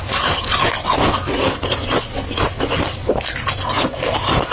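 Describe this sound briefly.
A person biting and chewing clumps of soft, powdery freezer frost close to the microphone: a dense, continuous run of crisp crunches.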